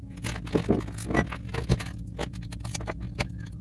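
Scattered light clicks and taps of hand tools and a multimeter's test probes being handled against an opened pack of 18650 lithium cells, at uneven intervals, with the sharpest tap about two seconds in.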